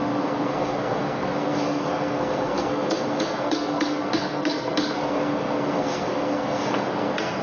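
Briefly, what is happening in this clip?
Hand hammer striking steel clamped in a bench vise.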